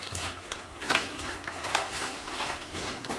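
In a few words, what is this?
footsteps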